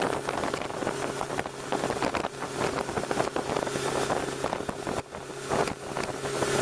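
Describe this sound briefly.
Motorboat engine running steadily, with wind on the microphone and water rushing past the hull.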